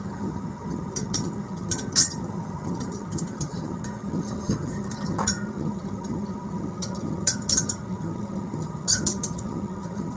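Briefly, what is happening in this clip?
Small metal pick clicking and scraping against a Chinese diesel heater's aluminium burner housing while the burner screen is prised out of the glow-plug hole: irregular sharp clicks and clinks over a steady low hum.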